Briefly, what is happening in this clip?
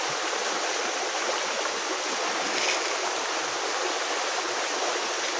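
Fast-flowing mountain stream rushing over rocks in a small cascade: a steady, even rush of water with little deep sound.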